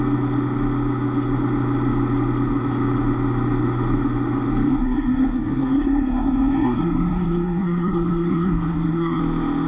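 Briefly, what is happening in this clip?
Honda CB500F's parallel-twin engine running under way.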